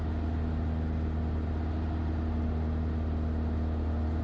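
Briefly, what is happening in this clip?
A Cessna's single piston engine and propeller running steadily in flight, heard from inside the cockpit.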